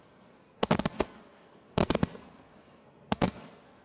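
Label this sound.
fireworks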